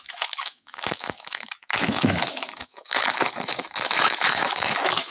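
A foil-wrapped trading-card pack being torn open by hand, its wrapper crinkling and tearing in several rustling bursts that stop shortly before the end.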